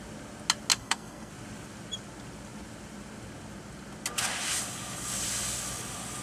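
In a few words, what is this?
water pump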